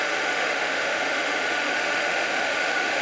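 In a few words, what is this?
heat gun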